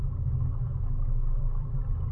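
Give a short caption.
Mariner 20 hp outboard motor running steadily under way, a constant low drone with no change in speed.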